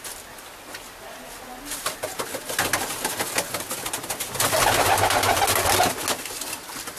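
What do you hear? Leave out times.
Domestic pigeons in a loft.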